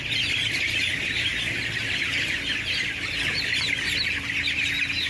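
Dense, continuous chorus of peeping from a crowded flock of 16-day-old broiler chickens, many short overlapping calls at once, over a low steady hum.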